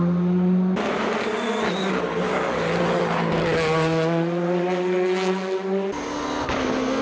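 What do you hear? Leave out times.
Rally cars, among them a Škoda Fabia R5 and a Peugeot 208 R2, passing one after another at full attack, their engines revving up and dropping again and again through the gear changes.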